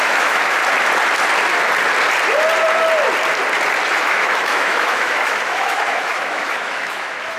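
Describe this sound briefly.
Audience applauding in a large hall.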